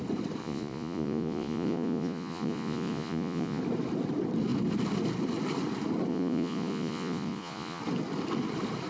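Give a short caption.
Wind blowing across the microphone in uneven gusts, with the wash of choppy sea water beneath it.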